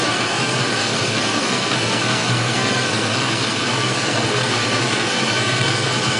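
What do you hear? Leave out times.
Steady low rumble of idling vehicle engines, the stationary limousine and motorcade waiting with engines running.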